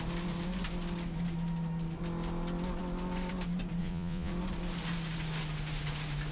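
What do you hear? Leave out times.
Peugeot 106 S16 rally car's four-cylinder engine running hard at high, fairly steady revs, heard from inside the cabin.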